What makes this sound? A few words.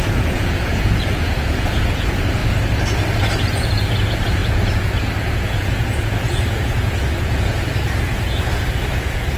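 freight train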